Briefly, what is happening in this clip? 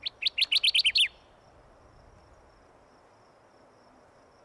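Kirtland's warbler singing.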